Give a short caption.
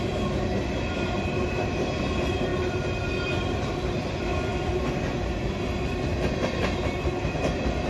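Freight train of coal gondola cars rolling past: a steady rumble of steel wheels on the rails, with a few steady high-pitched metallic tones over it.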